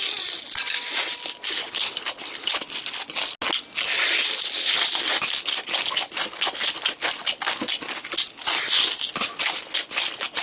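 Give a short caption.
Crispy cheese-powdered fried chicken being torn apart by hand and chewed close to the microphone: dense, irregular crunching and crackling that comes in clusters with brief lulls.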